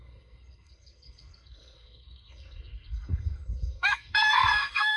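Rooster crowing: one loud cock-a-doodle-doo that starts about four seconds in, after a mostly quiet stretch with faint small-bird chirps.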